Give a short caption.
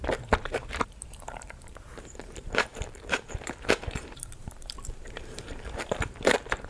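Close-miked chewing of a mouthful of fried rice: a dense run of small clicks and smacks from the mouth, coming in bouts with short lulls between bites.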